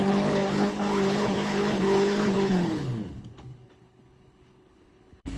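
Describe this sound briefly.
Off-road 4x4 engine revving hard under load.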